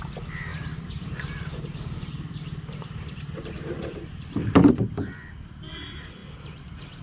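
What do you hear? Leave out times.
Crows cawing over and over in the background, with a steady low hum beneath and a few sharp knocks.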